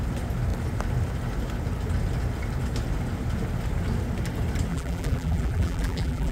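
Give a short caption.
Light rain pattering: many small scattered drop ticks over a steady low background rumble.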